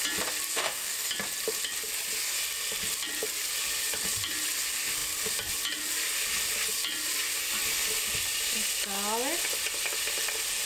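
Chopped onion and bell pepper sizzling in hot olive oil in an enamel stockpot, stirred with a wooden spatula that scrapes and taps against the pot. A short rising squeak about nine seconds in.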